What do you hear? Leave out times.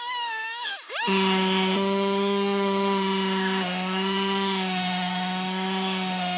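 Stihl chainsaw running steadily as its bar cuts through a thick sheet of ice in a water-filled chest freezer.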